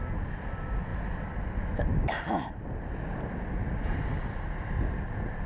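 Wind buffeting the microphone high on a steel tower, with one short cough-like vocal sound about two seconds in.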